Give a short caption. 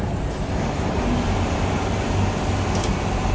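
Steady low engine and road drone inside a semi-truck cab at highway speed.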